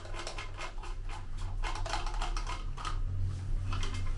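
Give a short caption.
White plastic toilet fill valve being twisted apart by hand: quick irregular plastic clicks and scrapes, over a steady low hum.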